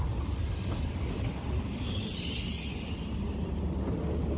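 Passenger coaches of a diesel-hauled train rolling past close by: a steady rumble of wheels and bogies on the track.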